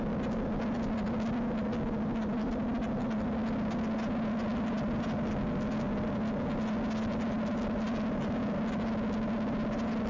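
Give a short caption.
Suzuki DL650 V-Strom's V-twin engine running loudly at a steady pitch with little change in revs, over rough ride and wind noise.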